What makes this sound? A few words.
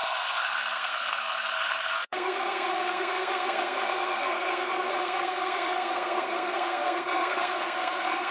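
vortex mixer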